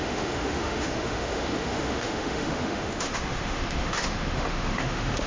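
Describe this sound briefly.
Steady rain noise.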